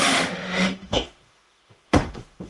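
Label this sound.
cordless drill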